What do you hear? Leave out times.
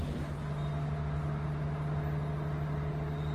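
Nova Bus LFS city bus heard from inside the cabin while it runs: a steady engine and drivetrain drone with a few held tones over road noise.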